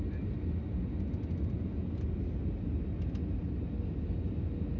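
Steady roar of a jet airliner's turbofan engine and rushing air, heard inside the passenger cabin from a window seat beside the engine. A few faint clicks are heard over it.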